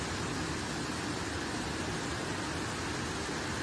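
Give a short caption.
Muddy flash-flood water rushing down a waterfall in spate. It is a loud, steady, unbroken noise of fast, churning water.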